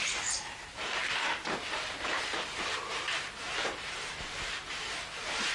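Irregular scratchy scraping strokes, a few a second, as a parquet floor is scrubbed by hand.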